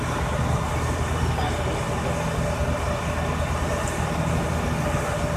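Steady low drone of a canal boat's engine running under way, with water rushing past the hull.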